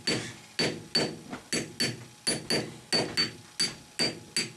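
Brass-headed hammer giving light, quick taps around a ball bearing pressed into a heated casting, about two or three taps a second, each with a short metallic ring. The taps seat the bearing all the way down in its bore.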